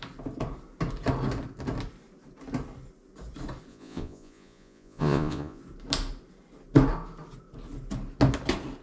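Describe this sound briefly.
Rubber dishwasher drain hose being worked into the clips of its high loop on the side of the plastic tub: irregular knocks, clicks and rustling as the hose and tub are handled.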